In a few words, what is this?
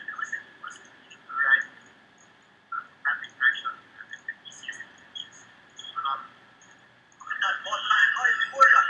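voices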